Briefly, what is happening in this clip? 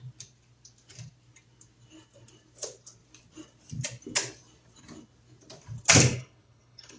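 Irregular small clicks and taps of a screwdriver and metal wire ends against a worn duplex wall receptacle as it is handled out of its box.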